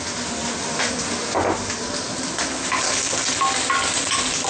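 Prawn heads and shells sizzling in hot oil in a stainless steel wok on high heat, stirred with a wooden spatula that scrapes and knocks against the wok. The frying grows denser about a second in.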